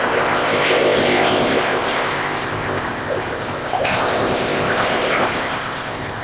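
Small sea waves washing up onto a concrete slipway, swelling twice, with wind on the microphone.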